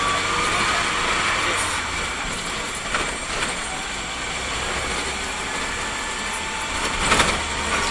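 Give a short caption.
Engine and road noise inside a moving minibus cabin as it drives through city traffic, with indistinct voices and occasional knocks.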